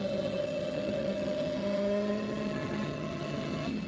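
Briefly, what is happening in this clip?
Triumph Daytona 675's three-cylinder engine heard from the rider's helmet, with wind and road noise.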